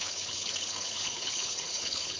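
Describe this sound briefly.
Compressed air leaking past the exhaust valve of a remanufactured Chrysler 5.2 L Magnum cylinder head, fizzing and bubbling steadily up through the brake cleaner pooled over the valve during a leak-down test. The exhaust valve is not sealing on its seat; the owner blames valve guides that were reamed too loose when the head was rebuilt.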